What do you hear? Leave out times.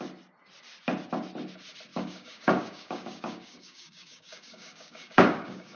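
Cloth rag rubbing boiled linseed oil into a hickory ax handle, in irregular wiping strokes. A few sharp knocks stand out.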